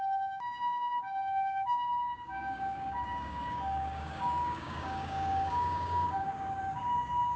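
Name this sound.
ambulance siren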